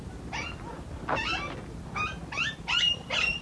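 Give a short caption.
Parrots calling: a run of short, harsh screeches, many sliding down in pitch and some ending in a brief whistle-like note, repeated irregularly.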